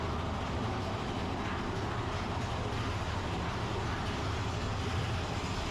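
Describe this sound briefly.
Big Thunder Mountain Railroad mine-train roller coaster running along its track, heard from a seat in the train: a loud, steady rumble of the wheels on the rails.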